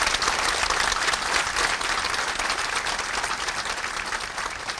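A crowd applauding, a long round of clapping that thins out near the end.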